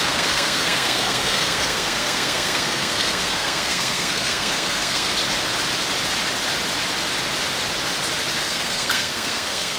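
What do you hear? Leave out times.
Heavy rain falling steadily on foliage.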